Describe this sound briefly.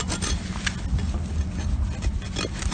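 Hoof rasp filing a barefoot horse's hoof during a trim, in repeated back-and-forth strokes.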